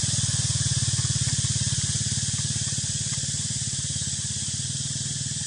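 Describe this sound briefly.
A passing motor vehicle's engine.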